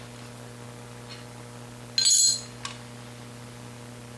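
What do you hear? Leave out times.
A few short, sharp metallic clinks from handling the aluminium housing and circuit board of a Ford EEC-IV engine computer.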